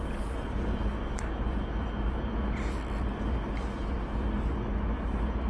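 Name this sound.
rumble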